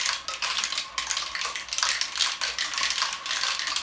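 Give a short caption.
Marbles rolling and clattering down a plastic marble-run tower.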